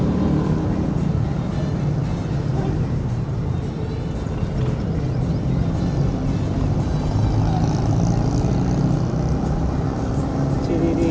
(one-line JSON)
{"title": "San Jacinto de Buena Fe, Ecuador - Buena Fe main street.", "date": "2016-03-02 16:30:00", "description": "While waiting the bus. Tascam DR100", "latitude": "-0.89", "longitude": "-79.49", "altitude": "108", "timezone": "America/Guayaquil"}